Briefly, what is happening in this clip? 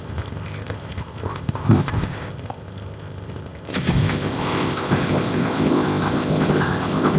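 Kenmore built-in dishwasher running its cycle: the pump motor hums steadily while water rushes and splashes inside the tub.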